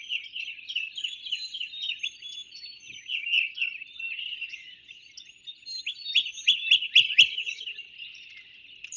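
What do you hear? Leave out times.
Songbirds chirping and calling in a steady background chorus.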